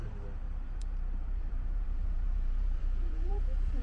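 Wind buffeting the camera microphone, a low rumble that grows louder over the few seconds.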